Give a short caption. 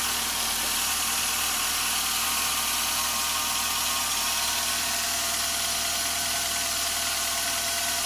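Dacia's Renault petrol engine idling steadily with the bonnet open, on its first start.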